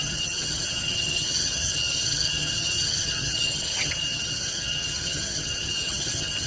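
Garengpung cicadas (tonggeret) singing in a loud, steady, unbroken high-pitched drone, with a thin whine held on one pitch above the shrill buzz.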